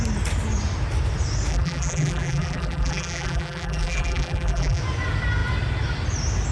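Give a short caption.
Outdoor ambience.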